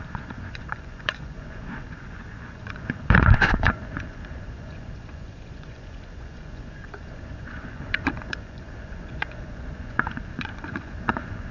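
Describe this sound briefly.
Hands handling plastic packaging: crinkling and rustling with scattered small clicks.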